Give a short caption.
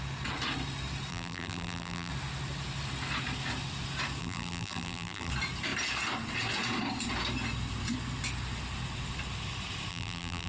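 Diesel engines of a Hitachi hydraulic excavator and a six-wheel dump truck running steadily, with scattered clunks and rattles as the excavator bucket drops soil onto the tipped steel dump bed.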